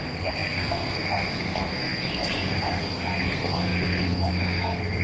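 Tropical forest insects droning in one steady high-pitched tone, with a short lower chirp repeating about twice a second.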